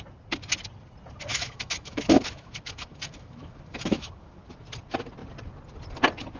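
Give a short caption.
Metal parts of a dismantled gas grill being handled and set down: scattered clanks and knocks of sheet-metal panels and hardware.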